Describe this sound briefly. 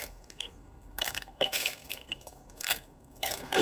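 Wooden pestle pounding dried red chilies in a clay mortar. Scattered knocks and scrapes come first.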